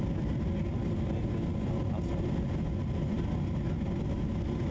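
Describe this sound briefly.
Steady cabin noise inside a Boeing 777 on final approach: a constant low rumble of the engines and airflow over the wing, with faint steady engine tones above it.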